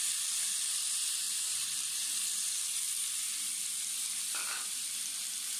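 Diced vegetables (potato, carrot, capsicum and onion) sizzling in hot oil in a pan: a steady frying hiss.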